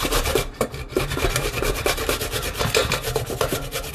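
Raw cauliflower being grated by hand on a flat stainless steel grater held in a metal bowl: quick repeated grating strokes, several a second, with a brief pause about a second in.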